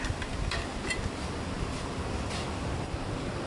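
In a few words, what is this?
utensils on plates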